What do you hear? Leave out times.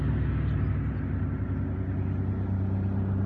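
Road vehicle passing close by.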